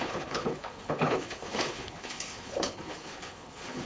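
Irregular light clicks, taps and scrapes of small art supplies being handled, as a stick of charcoal is picked out.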